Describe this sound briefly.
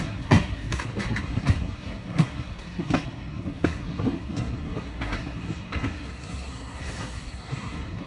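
Indian Railways passenger coaches rolling through a station yard, the wheels clattering in irregular clicks and clunks over rail joints and points above a steady low rumble.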